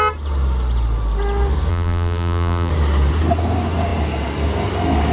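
SUV engine running hard under load as a Mahindra Scorpio pulls a Bolero stuck in sand on a tow rope. A short, loud car horn honk comes near the start and a shorter, weaker one about a second in.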